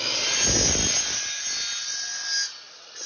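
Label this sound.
miter saw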